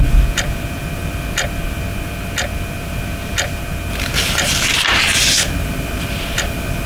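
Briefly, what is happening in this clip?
Clock ticking at a steady, even pace over a faint drone of a few held tones.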